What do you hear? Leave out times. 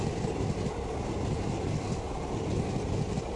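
Passenger train hauled by an electric locomotive passing close alongside: a steady loud rumble of the coaches, with the clickety-clack of wheels over the rail joints.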